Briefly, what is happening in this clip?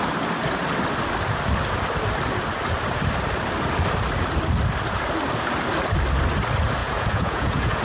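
Fast-flowing mountain river rushing over rocks, a steady wash of water noise.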